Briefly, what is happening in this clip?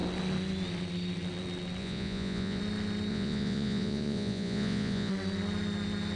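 DJI Flame Wheel F450 quadcopter's four brushless motors and propellers buzzing steadily in flight, with a high whine over a lower drone, heard from a camera mounted on its frame.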